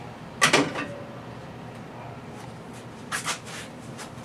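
Caulking gun being worked and handled: one sharp click-rattle about half a second in, then a quick pair of clicks past the three-second mark and a few faint ticks.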